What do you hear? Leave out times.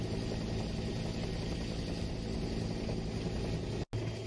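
Helicopter cabin noise in flight: steady engine and rotor noise with a low hum.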